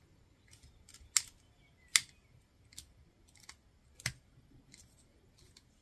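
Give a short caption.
Small screwdriver and wire ends working the screw terminal blocks of a circuit board: faint, irregular clicks and ticks, about ten in all.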